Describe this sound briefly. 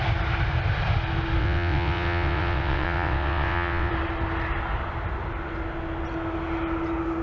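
Boeing 747-8 freighter's four GEnx jet engines at takeoff thrust during the takeoff roll: a loud, steady jet rumble with a whine that slowly drops in pitch as the aircraft passes.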